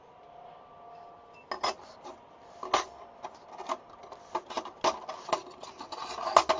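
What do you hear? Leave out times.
Steel circular saw blades clinking and scraping against one another as they are handled and stacked. After a quiet start come scattered sharp clinks.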